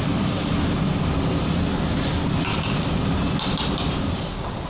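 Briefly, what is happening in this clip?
Steady low rumble of a gas stove burner under a pan of simmering sauce.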